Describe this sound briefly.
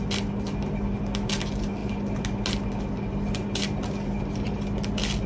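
A deck of oracle cards being shuffled by hand: irregular light clicks and snaps of card against card. A steady low hum runs underneath.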